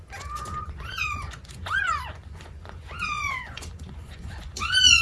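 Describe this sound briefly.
Kitten mewing over and over.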